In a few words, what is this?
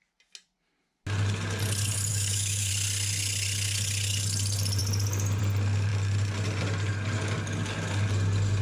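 drill press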